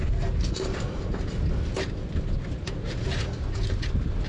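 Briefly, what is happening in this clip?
Scattered clicks and rustling of plastic wiring-harness connectors and cables being handled and unclipped.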